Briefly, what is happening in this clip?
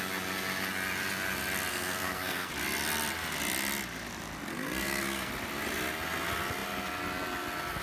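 ATV engine running close by at a steady pitch.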